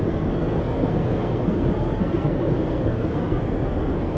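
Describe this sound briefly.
Steady low rumble of a car travelling at highway speed, heard from inside the cabin: tyre and road noise with the engine underneath, unchanging throughout.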